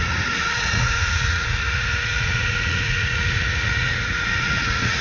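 Zipline trolley pulleys running along the steel cable with a steady whine that sinks slightly in pitch as the ride goes on, over heavy wind rumble on the microphone from the speed of the ride.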